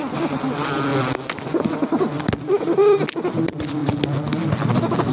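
A large colony of giant honey bees buzzing loudly, a dense, wavering hum of many wings, with scattered clicks.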